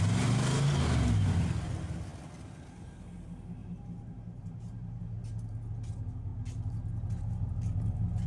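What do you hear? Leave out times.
A box Chevy's engine running steadily.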